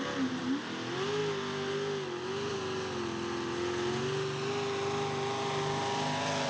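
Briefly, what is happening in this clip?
Modified pulling tractor's engine running at high revs under load during a pull. Its pitch holds steady.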